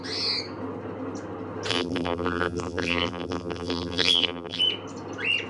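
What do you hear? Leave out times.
Cockatiel calling.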